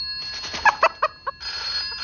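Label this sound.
telephone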